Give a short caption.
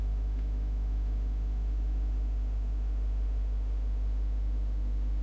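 Steady electrical hum with a stack of steady tones over an even hiss: the recording's noise floor of mains hum and static, unchanging throughout.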